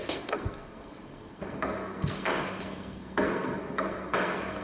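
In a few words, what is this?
metal parts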